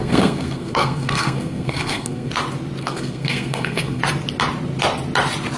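A spoon tapping and scraping against a bowl while stirring spreadable cream cheese with chopped pistachios: faint, irregular light clicks, about two a second.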